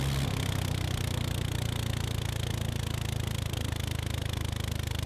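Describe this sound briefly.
Seven-cylinder Gnome rotary aero engine hand-started by swinging its wooden propeller.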